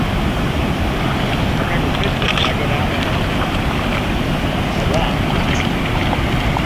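Steady wind and river noise on the microphone, with a few brief splashes about two and a half seconds in from a hooked sand bass thrashing at the surface as it is played in on a fly line.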